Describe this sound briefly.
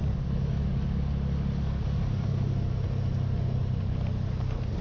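ATV engine running steadily while driving over a gravel road.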